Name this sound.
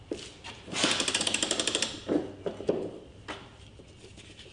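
ratchet wrench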